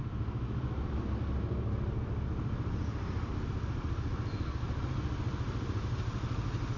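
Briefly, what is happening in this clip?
Motorcycle engine running at low speed in stop-and-go traffic, a steady low drone.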